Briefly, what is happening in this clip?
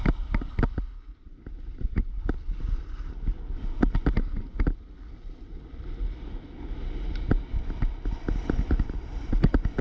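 Wind rumbling on a ski-mounted or body-worn camera's microphone while skiing down a groomed run, over the scrape of skis on packed snow.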